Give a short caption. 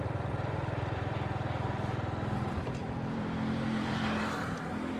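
Motorbike engine running steadily while riding along a road.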